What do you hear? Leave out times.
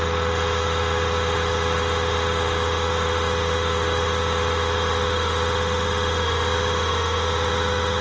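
Air compressor running steadily with a loud, even motor hum, supplying air to inflate a car tire.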